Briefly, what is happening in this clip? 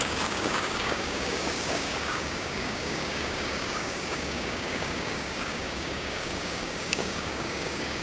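Cross-country skis sliding over snow in a classic track: a steady hiss.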